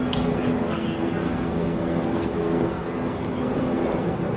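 Steady engine drone holding a constant pitch, with a few faint clicks over it.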